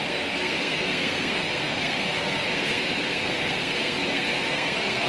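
Rapid Rout 6516 CNC nesting router running, a steady, even machine noise with a strong hiss and no breaks.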